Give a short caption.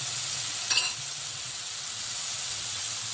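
Tofu, tomato and onion sizzling steadily in a nonstick frying pan, with fish sauce just added.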